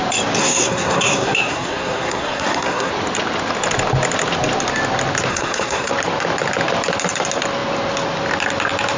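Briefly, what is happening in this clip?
Clinking and clattering of cups and utensils at a street drink stall.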